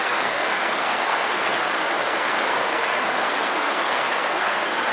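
Heavy rain pouring onto wet pavement and puddles: a steady, dense hiss of falling water.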